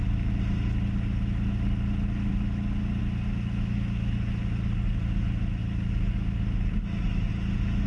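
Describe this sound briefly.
Motorcycle engine running steadily at cruising speed, with road and wind noise.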